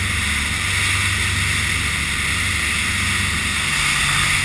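A 54-foot sportfishing boat running hard through rough seas: a steady low engine drone under wind and rushing, spraying water. Near the end a slightly higher hum joins the drone.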